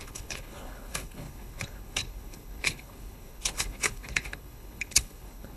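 Scattered small clicks and light knocks of hard plastic and metal parts as a DJI Zenmuse X5 gimbal camera is handled and offered up to the Osmo handle's mount.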